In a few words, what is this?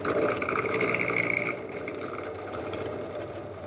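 pillar drill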